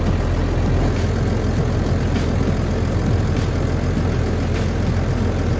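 New Holland T7030's six-cylinder diesel engine idling steadily, heard close up with the bonnet open.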